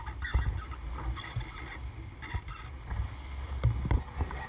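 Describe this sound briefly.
Water rushing and splashing along the bow of a yacht under way, over a low rumble.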